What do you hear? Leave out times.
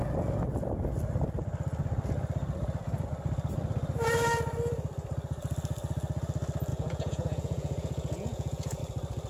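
Steady loud rumbling and crackling of wind buffeting the microphone outdoors.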